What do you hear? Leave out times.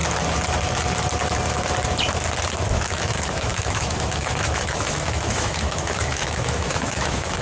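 Steady low background hum with many small scattered clicks and crackles, the kind of handling noise a hand-held camera picks up while it is carried about.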